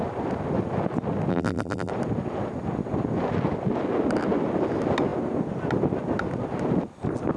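Wind buffeting the microphone, a steady rumbling noise, with a few scattered sharp clicks.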